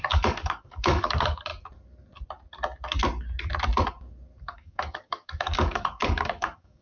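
Typing on a computer keyboard: runs of keystrokes with brief pauses between them.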